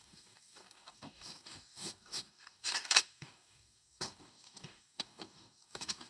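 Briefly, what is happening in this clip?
Irregular clattering and rustling of objects being handled, with scattered sharp clicks.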